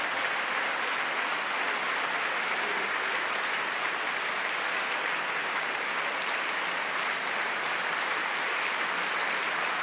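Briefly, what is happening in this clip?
Large concert-hall audience applauding steadily: a standing ovation.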